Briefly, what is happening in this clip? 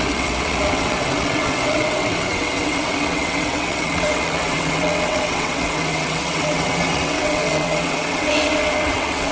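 Hydraulic pump of an RC Liebherr R934 model excavator whining steadily as the machine digs and swings, its tones shifting in steps.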